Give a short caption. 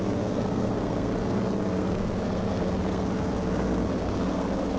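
Scania V8 diesel truck engine running steadily and loudly.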